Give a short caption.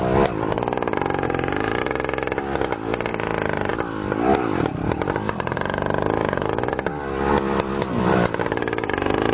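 Small 100cc petrol engine on a motorised mountain bike running loud through a short, cut-down makeshift exhaust pipe. Its pitch rises and falls again and again as the throttle is opened and eased.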